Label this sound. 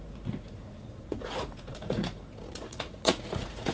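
card pack wrapper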